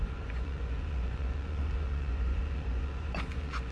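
Steady low machine hum in a small workshop, with a few light clicks about three and a half seconds in as a metal plastic injector is handled.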